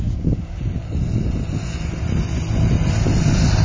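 Wind buffeting the microphone over the rumble of a 4x4 jeep driving across loose volcanic sand. The wind hiss and the rumble grow louder toward the end.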